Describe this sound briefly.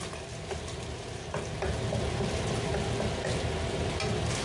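Canned sardines sizzling in oil in a frying pan on a gas flame, with a wooden spatula clicking and scraping against the pan as they are stirred.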